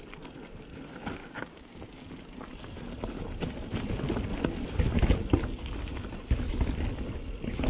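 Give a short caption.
Mountain bike riding over a rough trail: tyres crunching on gravel and stones, with irregular knocks and rattles from the bike over bumps.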